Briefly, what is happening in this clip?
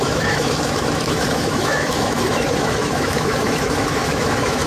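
Water gushing steadily from a pipe outlet into a concrete tank and running down an earth irrigation channel.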